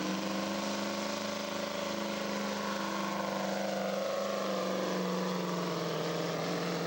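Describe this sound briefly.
Mack semi tractor's diesel engine making a truck pull.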